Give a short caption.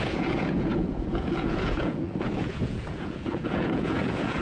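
Wind buffeting the microphone while a snowboard slides and scrapes over snow on a fast run.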